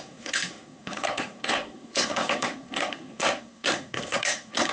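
Labradoodle puppy pawing at a clear plastic dog-door flap: its claws tap the flap, which clacks in its frame in a rapid, irregular run of clicks, several a second.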